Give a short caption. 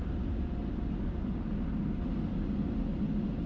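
Automatic soft-touch car wash machinery heard from inside the car.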